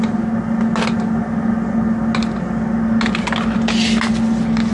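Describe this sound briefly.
Phone microphone handling noise: irregular clicks and rustles as fingers and hair brush against the handheld phone, over a steady low hum.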